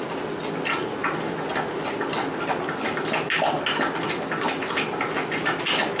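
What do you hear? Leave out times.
Bullmastiff puppy lapping water from a stainless steel bowl.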